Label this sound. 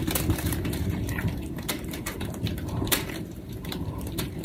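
canvas spinner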